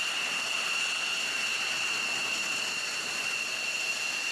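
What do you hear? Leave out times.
F-16 fighter's Pratt & Whitney F100 turbofan running steadily on the ground, a loud, high-pitched whine over a rushing hiss, holding one pitch throughout.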